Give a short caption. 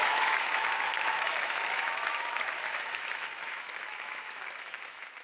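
Audience applauding.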